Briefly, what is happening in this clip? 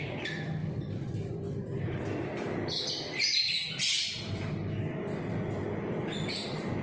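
A roomful of caged small breeding birds calling.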